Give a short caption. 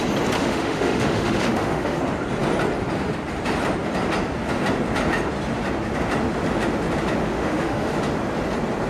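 New York City Subway M train running alongside an elevated platform: a steady rumble of steel wheels on rail with repeated clickety-clack from the rail joints.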